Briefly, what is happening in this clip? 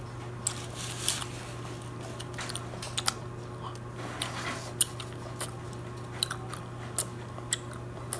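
A child chewing gummy fruit snacks close to the microphone: irregular wet mouth clicks and smacks all through. Under them runs a steady low background hum.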